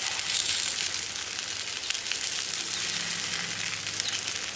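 Rice-flour uttapam batter sizzling steadily in a hot oiled frying pan over a low gas flame, with small crackles, over a steady low hum.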